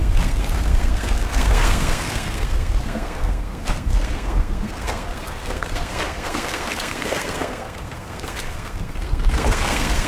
白沙港, Beigan Township - In the dock
In the dock, Windy, Tide
Zoom H6 XY
福建省 (Fujian), Mainland - Taiwan Border, 13 October 2014